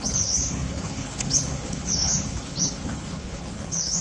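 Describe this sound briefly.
A bird calling repeatedly.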